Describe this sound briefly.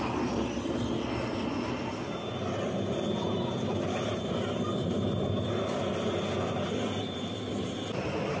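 Gas torch flame blowing into an open sand mould, drying the mould cavity before casting: a steady rushing noise.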